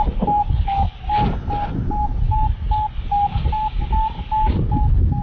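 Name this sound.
variometer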